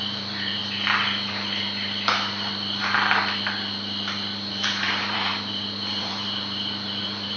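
Crickets chirping steadily over a low steady hum, with a few short swishes of a whiteboard eraser wiping the board between about 0.8 and 5.5 seconds in, and one sharp click near the middle.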